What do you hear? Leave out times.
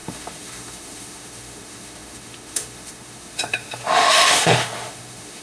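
Wooden spoon scooping rice-and-ground-beef filling out of a frying pan and into bell peppers.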